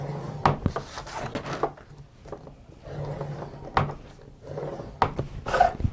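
Plastic scoring tool drawn along the grooves of a Crafter's Companion Ultimate box-making board, pressing score lines into cardstock: a few soft scraping strokes with several sharp clicks as the tool and card are moved.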